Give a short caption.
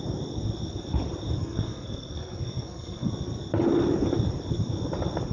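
Aerial fireworks shells bursting in the distance.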